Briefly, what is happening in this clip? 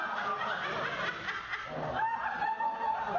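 High-pitched laughter, drawn out and wavering in pitch.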